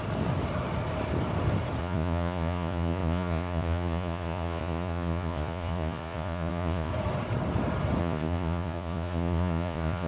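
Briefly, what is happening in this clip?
Wind buffeting the microphone and road rumble while riding a bicycle through city traffic, a steady wash of noise with a faint, steady mid-pitched hum underneath.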